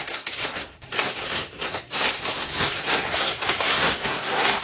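Dried navy beans poured from a bag into a measuring cup: a rapid rattle of many small hard beans. The rattle thickens about two seconds in.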